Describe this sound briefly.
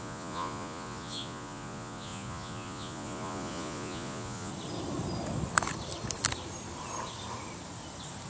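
Outdoor garden ambience: small birds chirping on and off over a faint steady high tone.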